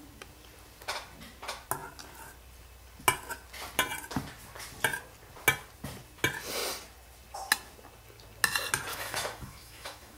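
Spoons clinking and scraping against bowls as people eat, a dozen or so light, irregularly spaced clinks over a faint low hum.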